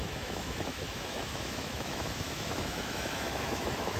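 Wind buffeting the microphone over surf breaking on the shore, with a paramotor's propeller engine running in the air overhead.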